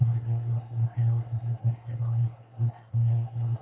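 A low hum that keeps cutting in and out, over faint hiss, with no speech.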